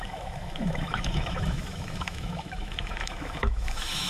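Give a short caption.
A diver breathing underwater, heard through a camera housing.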